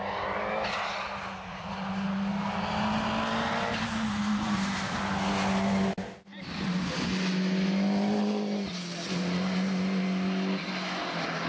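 Ford Escort RS Cosworth's turbocharged four-cylinder engine at full throttle, its pitch climbing again and again as it revs out through the gears. The sound cuts off abruptly for a moment about six seconds in, then comes back.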